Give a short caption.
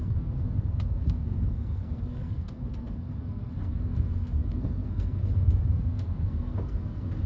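Cabin noise of a Hyundai HB20 1.6 automatic creeping through city traffic on a wet road: a steady low rumble of engine and tyres.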